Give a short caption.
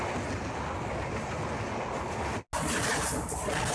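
Express passenger train coaches passing at speed right beside the track: a loud, steady rush of wheels on rails and buffeting air.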